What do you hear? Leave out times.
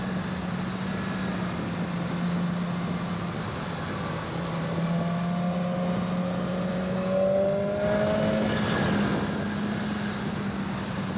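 2017 BMW S1000XR inline-four engine heard onboard while riding, with wind noise.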